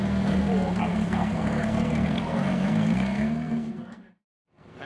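Porsche 911 GT3 RS flat-six running at low revs as the car pulls slowly away, steady with a slight dip about three seconds in, with people talking over it. The sound cuts off about four seconds in.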